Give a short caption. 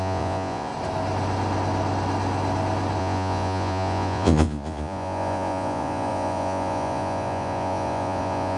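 Tractor-driven diet feeder mixer running steadily: the tractor engine and the PTO-driven vertical augers turning a load of feed make a steady mechanical hum.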